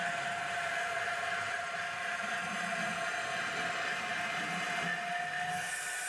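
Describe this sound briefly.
Model Ludmilla diesel locomotive running on its sound decoder.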